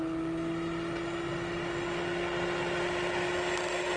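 Electric motor and propeller of a large RC T-28 Trojan model plane, a steady whine growing louder as it comes in on a fast pass, its pitch creeping slightly higher.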